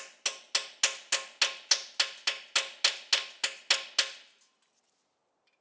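Steady, evenly spaced sharp metallic taps, about three and a half a second, each ringing briefly, from tool work on the rusted rear differential fill plug; they stop about four seconds in.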